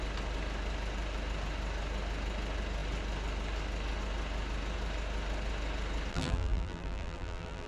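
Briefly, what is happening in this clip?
Nissan Cabstar truck's diesel engine idling while it drives the Multitel boom lift's hydraulics.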